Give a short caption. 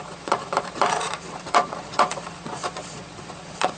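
Clear plastic fridge organizer bin being handled and wiped on a wooden table: scattered taps, knocks and rubbing of the hard plastic.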